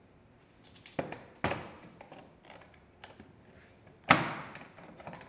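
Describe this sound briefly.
Plastic engine cover being pulled up off its press-fit mounting studs.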